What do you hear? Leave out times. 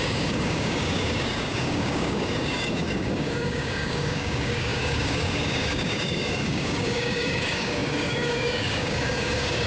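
Double-stack intermodal container cars rolling past on steel wheels: a steady loud rumble of wheels on rail, with high ringing tones from the wheels held over it.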